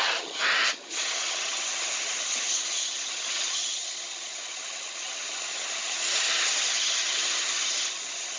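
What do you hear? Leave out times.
Double-action airbrush hissing as it sprays in short detailing strokes, the air flow rising and falling with the trigger.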